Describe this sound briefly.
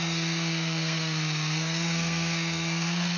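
Chainsaw on an Alaskan chainsaw mill, running at steady high revs under load as it rips lengthwise through a she-oak log.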